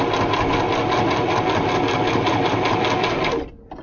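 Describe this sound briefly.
Electric domestic sewing machine running at a steady speed as it stitches a straight line of top stitching through two layers of fabric.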